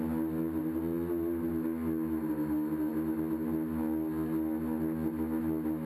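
Electric motors and propellers of a tricopter running in flight, heard from the camera on board. They give a steady buzzing whine that rises slightly in pitch about a second in.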